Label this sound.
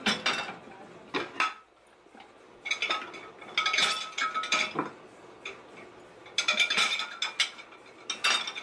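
dishes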